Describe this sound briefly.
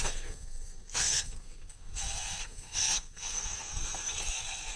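Brushless Furitek outrunner motor and gear drivetrain of a 1/24 micro RC rock crawler whirring in short throttle bursts.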